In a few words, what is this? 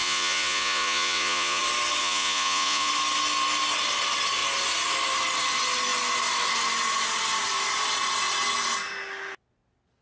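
radial arm saw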